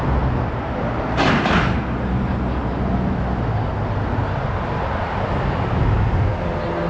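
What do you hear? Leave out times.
City street traffic: cars and buses running along a busy downtown avenue.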